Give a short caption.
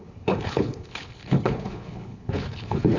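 Plastic trimmer parts (wheels, blade guards, battery packs) and a metal saw blade set down one after another on a table.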